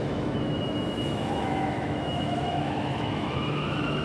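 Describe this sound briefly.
Metro train running, with a steady hum and a steady high tone.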